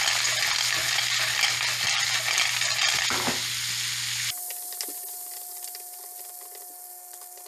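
Spotted babylon snails in their shells sizzling as they are tossed in a hot frying pan, the shells clicking and rattling against the pan. About halfway through the sound drops suddenly to a quieter steady sizzle with a faint steady tone.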